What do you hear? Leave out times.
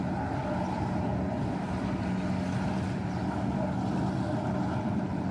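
Jet ski engine running steadily, pumping water up the hose to a flyboard.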